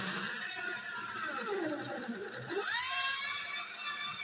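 Electric drill with a spade bit boring into a wooden board, starting abruptly, its whine sagging and rising again several times as it cuts.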